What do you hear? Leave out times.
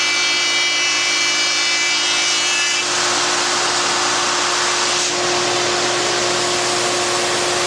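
Wide belt sander running with a wooden board feeding through under the sanding belt: a loud, steady rough sanding noise. A set of high whining tones sits over it most of the time.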